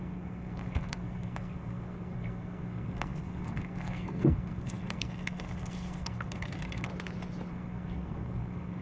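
Plastic paint cups being handled on a wooden worktable: a few light clicks, one sharp knock about halfway through, then a run of small clicks and rustles, over a steady low hum.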